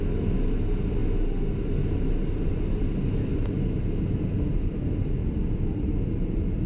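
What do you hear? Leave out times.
Steady low rumble of engine and airflow noise inside the cabin of a Boeing 777-200ER, heard from a window seat during landing and rollout.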